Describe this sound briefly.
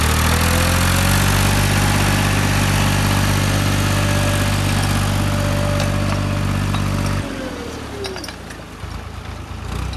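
Ursus tractor's diesel engine revving up and held at high revs as it pulls through deep paddy-field mud, the tractor having got stuck.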